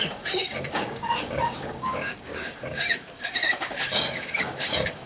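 A litter of piglets suckling at a sow, squealing and grunting in many short, overlapping high-pitched calls.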